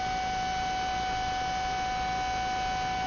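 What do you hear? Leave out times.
Steady electrical whine with fainter higher tones over a constant hiss: the background noise of the recording or sound system while no one speaks.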